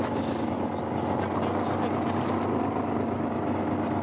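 Fishing boat's engine running steadily: an even, unchanging hum.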